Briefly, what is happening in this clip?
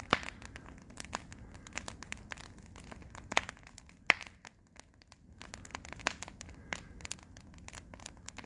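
Wood campfire crackling, with irregular sharp pops and snaps as sparks fly up.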